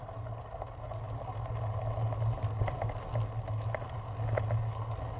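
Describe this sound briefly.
Cyclocross bike ridden over a packed dirt course, heard through a camera mounted on the bike: a steady rumble of tyres and rattling from the bike.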